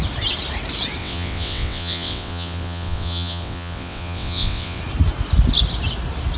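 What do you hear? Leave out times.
Small songbirds chirping again and again, faintly.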